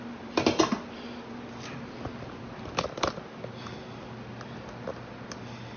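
Light clicks and clatters of objects being handled on a kitchen counter, in two short clusters about half a second in and around two and a half seconds in, with a few single ticks after, over a steady low hum.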